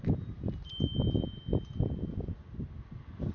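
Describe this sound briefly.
A gray Lhasa apso chewing a banana close to the microphone.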